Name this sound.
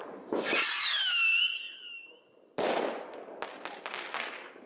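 firework rocket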